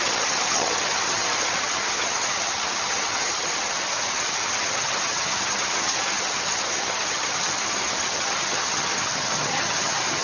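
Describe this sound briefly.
Steady rain falling on trees, grass and flooded ground, an even hiss that does not let up.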